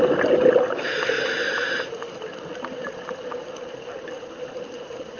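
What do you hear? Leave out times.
Scuba diver's breathing underwater.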